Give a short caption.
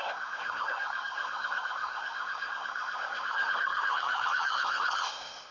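Emergency vehicle siren in a fast warble, growing louder.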